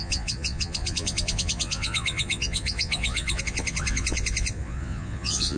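Lovebird singing its long chattering trill, a run of rapid high chirps that speeds up into a fast rattle and cuts off suddenly about four and a half seconds in. A short burst of chirps follows near the end.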